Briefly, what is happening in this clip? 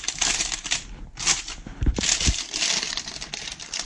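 Aluminium foil crinkling and crackling as a foil pack is handled and its edges folded, an irregular run of small crackles.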